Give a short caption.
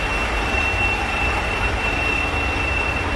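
Heavy truck engine idling steadily.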